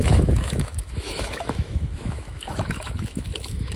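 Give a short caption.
Water sloshing and splashing at an ice-fishing hole, with irregular knocks and scrapes of handling.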